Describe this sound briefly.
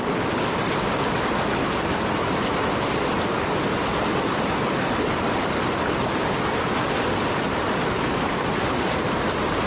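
Steady rush of a shallow, rocky mountain stream running over riffles and small rapids.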